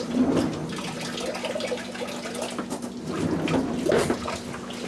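Butter sizzling and crackling in a hot cast iron pan on a gas burner, with one sharp knock about four seconds in.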